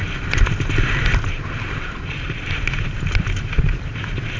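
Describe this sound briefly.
Downhill mountain bike descending a rough dirt and stone trail: tyres rumbling over the ground, with frequent sharp knocks and rattles from the bike as it hits bumps.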